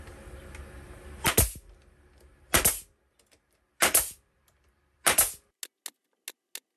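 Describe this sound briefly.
Pneumatic stapler firing staples into the wooden joints of beehive frames.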